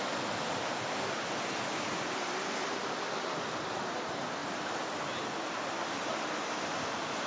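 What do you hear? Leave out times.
Storm surf: waves breaking and washing in without a break, a loud, steady rush of water.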